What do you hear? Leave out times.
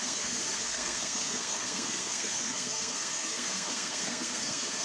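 Water running steadily over rocks in a shallow stream, a continuous rushing burble.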